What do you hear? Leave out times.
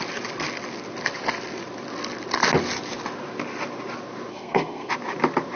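Plastic shrink wrap being peeled and torn off a DVD box set: scattered crinkling with a few sharp snaps.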